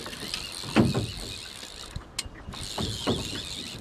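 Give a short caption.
Fly reel ticking in spells while a hooked trout is played, stopping and starting several times, with a few dull knocks from the rod and reel being handled.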